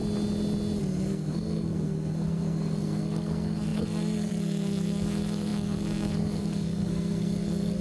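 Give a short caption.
Quadcopter's electric motors and propellers whining, heard from its onboard GoPro. Several close tones dip and rise in pitch together a few times as the throttle changes, over a rush of air.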